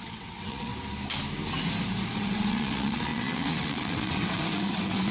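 Iveco Stralis garbage truck's engine running, growing louder and rising a little in pitch about two seconds in as the truck pulls away, then holding steady.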